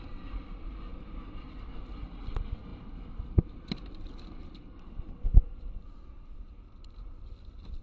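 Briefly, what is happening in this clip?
Water lapping against a fishing kayak's hull, over a steady low rumble.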